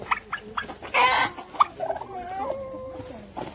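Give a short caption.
Turkeys and chickens calling.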